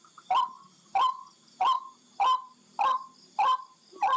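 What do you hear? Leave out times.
White-breasted waterhen calling.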